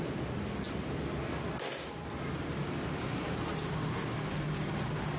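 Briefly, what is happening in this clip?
Steel chainmail rings clinking lightly as the mail patch is handled against a tree trunk.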